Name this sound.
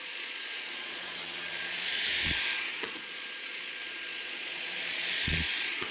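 vacuum cleaner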